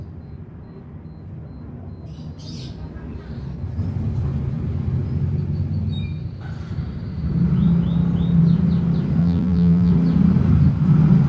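Low engine rumble of a nearby motor vehicle, getting louder about three and a half seconds in and loudest from about seven and a half seconds in, then stopping suddenly near the end. Partway through, a bird gives a quick run of short rising chirps, about five a second.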